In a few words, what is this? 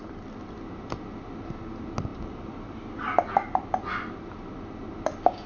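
puppy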